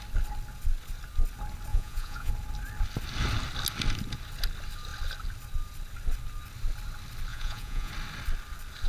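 Wind rumbling unevenly on the microphone over lapping shoreline water, with a brief cluster of sharp clicks from fishing tackle being handled about three and a half seconds in.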